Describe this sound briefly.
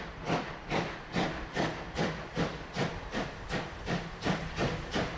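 DR class 35.10 steam locomotive 35 1097 pulling away with a passenger train.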